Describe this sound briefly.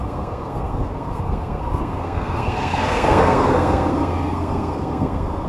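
Wind rushing over the microphone of a camera on a moving bicycle, with a steady low rumble.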